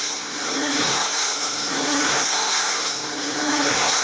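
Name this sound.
welding arc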